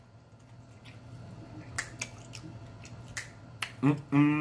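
Several sharp finger snaps spaced a fraction of a second apart, then about four seconds in a man's closed-mouth 'mmm' hum of enjoyment, held on one steady pitch.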